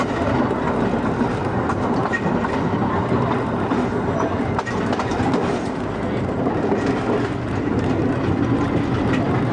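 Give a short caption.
Heritage electric streetcar rolling steadily along the track, a continuous rumble and rattle of its wheels on the rails heard from the motorman's cab.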